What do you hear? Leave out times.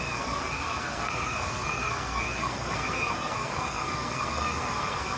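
Wheel flange squeal from a Budd Rail Diesel Car rounding a curve at low speed: a continuous high squeal that wavers in pitch, over a low rumble.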